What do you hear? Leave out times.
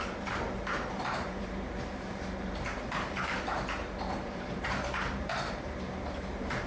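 General atmosphere inside a school building: irregular knocks and clatters scattered over a steady low hum.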